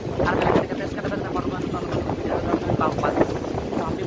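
A man talking over the steady rumble of a passenger train in motion, with wind buffeting the microphone at the open coach door.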